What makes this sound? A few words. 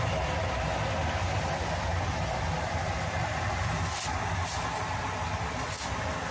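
hum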